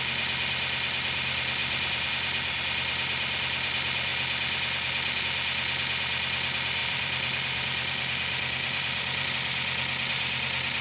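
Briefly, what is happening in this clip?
Fein Grit GI150 belt grinder with its centerless grinding attachment running: a steady hum under a strong, even hiss.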